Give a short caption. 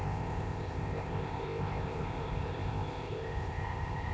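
Dubai Metro train running on its elevated track, a steady low rumble heard from inside the carriage.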